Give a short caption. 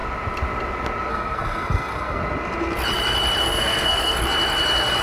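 Milling machine spindle turning a twist drill that is boring into a stainless steel hammer head.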